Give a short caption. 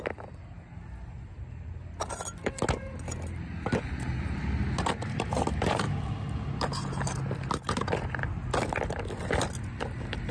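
Chunks of dry multani mitti (fuller's earth) and broken terracotta kulhad pieces clacking against each other in a plastic tub as a hand picks through them: irregular sharp knocks, some single and some in quick clusters, over a low steady hum.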